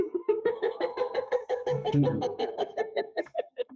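A woman laughing hard in a long run of quick, even "ha-ha" pulses, about six a second, for nearly four seconds before it trails off.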